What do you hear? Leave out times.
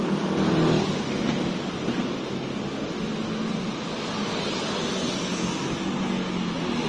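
Busy street traffic noise, cars driving by close at hand, with voices nearby.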